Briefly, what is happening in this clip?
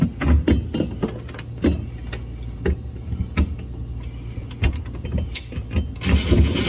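Plastic fridge panel parts and clips being handled and pushed into place: a run of sharp clicks and knocks with dull thuds.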